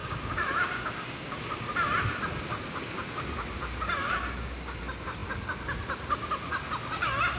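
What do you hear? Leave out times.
A small flock of chickens clucking.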